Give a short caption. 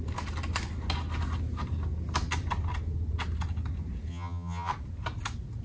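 Hands fastening hook-and-loop Velcro straps of a plastic mudguard around a bike fork: faint, irregular small clicks and crackles.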